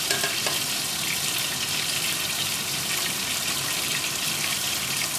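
Prawns and chopped onion frying in hot oil in an aluminium pot: a steady sizzle.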